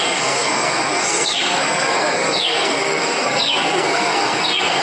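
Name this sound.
bird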